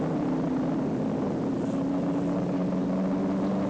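Racing Ford Mustang's 5-litre V8 running hard at speed, a loud, fairly steady engine note.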